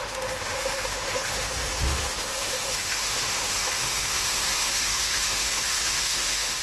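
Chilli paste sizzling in hot oil in a wok as it is spooned in, a steady hiss, with one brief knock about one and a half seconds in.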